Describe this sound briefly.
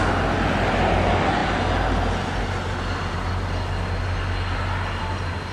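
Diesel locomotive approaching.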